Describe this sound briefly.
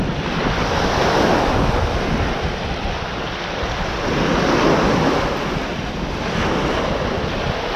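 Small ocean waves breaking on a sandy beach.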